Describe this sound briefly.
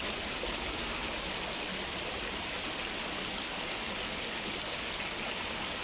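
Steady rushing of stream water, an even hiss with no breaks.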